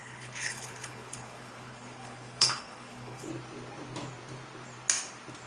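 Two sharp knocks about two and a half seconds apart, from eggs being cracked against a stainless steel mixing bowl, with softer handling sounds in between. A steady low hum runs underneath.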